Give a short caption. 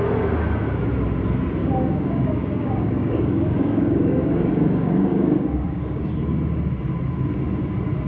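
Indistinct voices over a steady low rumble of background noise.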